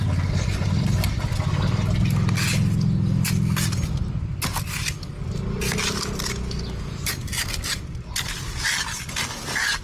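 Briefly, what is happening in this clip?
A machete digging into hard, dry soil: irregular chops and scrapes of the blade, with sharp clinks.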